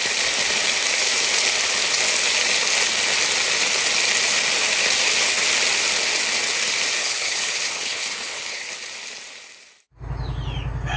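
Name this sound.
sizzling, rooster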